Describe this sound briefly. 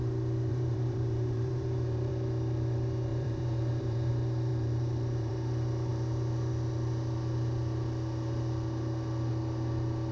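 Refrigeration condensing unit running: a 20 HP Copeland compressor with its condenser and head fans, giving a loud, steady deep hum with a few higher steady tones over it.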